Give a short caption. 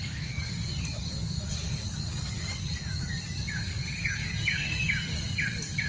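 Wild birds calling outdoors.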